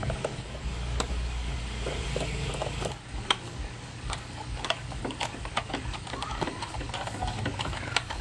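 Irregular light clicks and ticks of a screwdriver and hand tools against the screws and plastic parts around a Bajaj Dominar 400's airbox, over a low steady hum.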